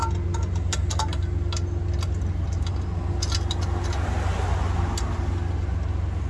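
A heavy truck engine idling with a steady low hum, with scattered metallic clicks and taps, mostly in the first half, from hand work on the rear spring brake chamber as its brake is released by the release bolt for towing.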